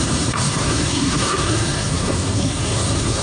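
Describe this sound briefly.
Chopped tomatoes, onion, garlic and pork sautéing in oil in a wide pan, sizzling steadily. A plastic spatula stirs them, knocking and scraping against the pan in frequent sharp clicks.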